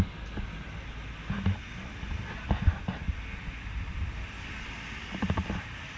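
A 4x4 tour vehicle driving on a rough track: a steady low rumble of engine and tyres with wind noise on the microphone, and several knocks and jolts, the loudest about three seconds in and a few more near the end.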